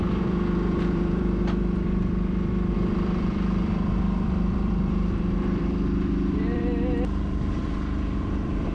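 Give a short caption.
Fishing boat's engine running steadily, a low hum with a few held tones that shift slightly now and then.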